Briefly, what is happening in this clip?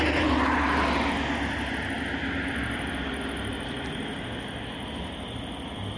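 A vehicle passing close by.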